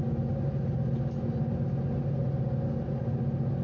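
High-speed passenger ferry's engines running steadily under way, a constant low drone heard from inside the passenger cabin.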